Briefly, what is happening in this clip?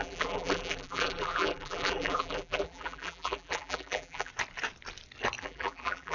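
Close-miked chewing of a mouthful of surströmming kimbap: a dense run of small wet crunches, clicks and mouth smacks.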